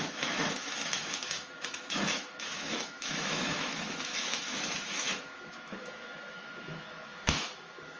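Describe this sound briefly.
Electric arc welding, tack-welding two steel pieces together.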